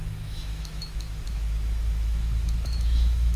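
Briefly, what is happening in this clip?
Water splashing and lapping.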